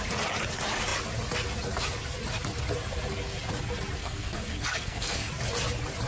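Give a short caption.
Floodwater running and trickling down through a street storm-drain grate.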